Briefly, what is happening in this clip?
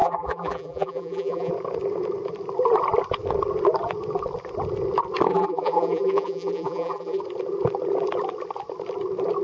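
Muffled underwater sound picked up by a submerged camera's microphone: a steady, wavering gurgling wash of water, with a few faint clicks.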